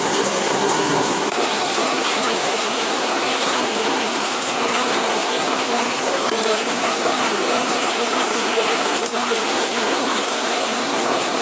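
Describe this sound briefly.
Light metallic clinks and clicks as a bolted flat-steel scissor linkage is folded and stretched on a steel workbench.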